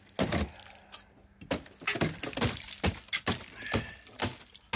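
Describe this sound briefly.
A hammer striking and chipping away cracked exterior wall render, its mesh and frozen insulation: about twenty sharp, irregular knocks with the crack of pieces breaking off.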